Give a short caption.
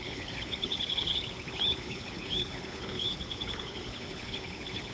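Bush ambience: many small birds chirping and calling in short, repeated notes over a steady high insect drone.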